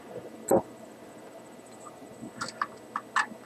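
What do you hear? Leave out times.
Small metal clicks and taps of a screwdriver working on a Zenit E camera's metal body and prism mount.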